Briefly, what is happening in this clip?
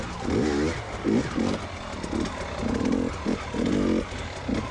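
Enduro dirt bike engines revving up and down, the throttle opened and closed again and again, at times more than one engine at a different pitch.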